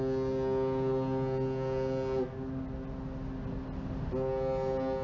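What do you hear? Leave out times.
The ferry Silver Breeze's ship whistle sounding its departure signal as a steady horn tone.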